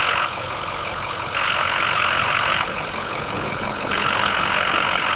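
A 2006 Ford 6.0 Power Stroke V8 turbo diesel idling, switching between its typical 6.0 idle rattle and a quieter idle. Three stretches of loud rattle, each about a second long, give way to the quieter idle with the rattle gone, the sign of the tune's quiet idle setting.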